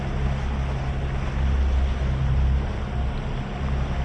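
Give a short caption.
Twin outboard engines running steadily under towing load, with water rushing along the hull and wind buffeting the microphone in gusts.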